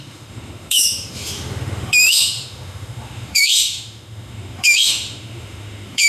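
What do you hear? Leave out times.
Fischer's lovebird giving a long, rapid rattling chatter.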